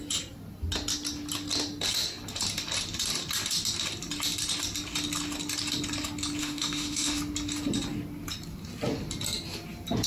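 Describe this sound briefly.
Small, quick clicks and taps of gloved hands handling the compression tester's hose fitting and parts on the cylinder head of a bare engine, as the gauge is moved from one cylinder to the next. A faint hum comes and goes behind it.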